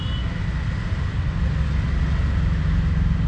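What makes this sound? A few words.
traffic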